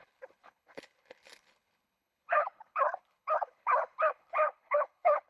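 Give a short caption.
Young beagle hounds baying as they trail a rabbit: a few barks early.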